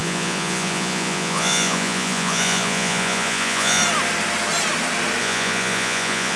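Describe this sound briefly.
Young tabby kitten meowing loudly for its mother.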